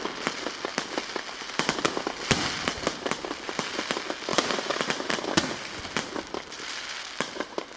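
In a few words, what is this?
fireworks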